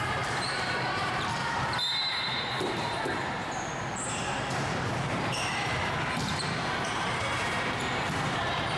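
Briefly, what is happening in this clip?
Echoing volleyball-gym ambience: many voices and crowd chatter in a large hall, with balls bouncing and thudding on the court floor and brief high squeaks.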